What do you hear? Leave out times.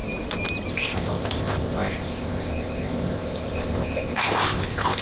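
A hooked largemouth bass splashing at the water surface as it is played in, in two short bursts.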